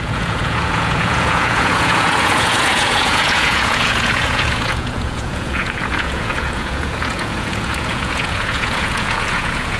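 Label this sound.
car engine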